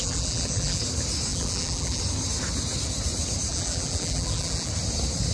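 Cicadas droning steadily and high-pitched in the garden trees, with a low, uneven rumble underneath.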